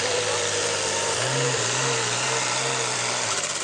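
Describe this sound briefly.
Turbocharged diesel of a Pro Farm pulling tractor running wide open under full load while dragging a weight-transfer sled.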